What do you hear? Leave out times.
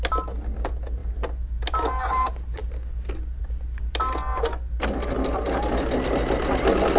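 Sewing machine stitching a seam across quilt pieces, running in spurts.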